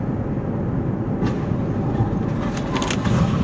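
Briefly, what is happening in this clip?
Car driving at highway speed, its road and engine rumble heard from inside the cabin, with a few sharp clicks.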